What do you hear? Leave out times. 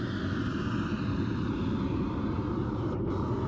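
Kingtech K102G4+ model jet turbine running at idle on the ground with a steady rushing noise and a thin high whine.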